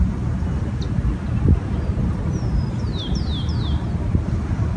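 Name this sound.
bird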